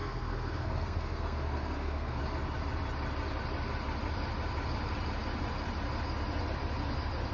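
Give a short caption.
Heavy diesel engine of a Caterpillar 938G wheel loader carrying a two-stage snow blower, running steadily with a deep rumble.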